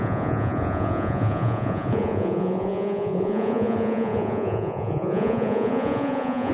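A stunt quad bike's engine running at a steady, high pitch. About two seconds in, the sound changes to a sport motorcycle's engine revved up and down again and again during stunt riding.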